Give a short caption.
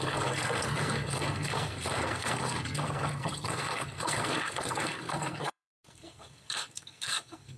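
Water sloshing as hands rub and wash pieces of dried fish in a plastic basin in a steel sink. After a cut, a broad kitchen knife chops red chillies on a wooden board.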